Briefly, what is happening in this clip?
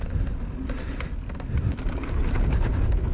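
Riding noise from a mountain bike descent on a dirt trail: wind buffeting the action camera's microphone over the rumble and rattle of tyres and bike on the ground.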